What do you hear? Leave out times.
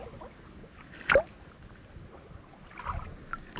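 Water sloshing and splashing in shallow water, with a few short sharp splashes or knocks.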